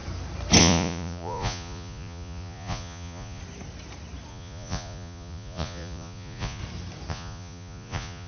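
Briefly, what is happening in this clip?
A basketball bouncing on an outdoor hard court.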